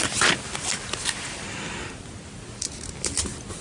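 Paper sticker sheets being handled: a planner sticker is peeled off its backing and pressed onto the planner page, making quiet crisp ticks and rustles, several in the first second or so and a quick pair near the end.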